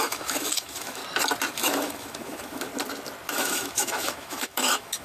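Metal tongs tearing apart a whole roasted beer-can chicken in a metal pan: irregular crackling and ripping of the crisp skin and meat, with a few sharp clicks of the tongs.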